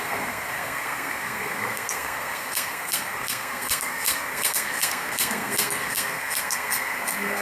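Barber's scissors snipping hair in a scissor-over-comb cut, a steady run of crisp snips at about three a second that begins about one and a half seconds in.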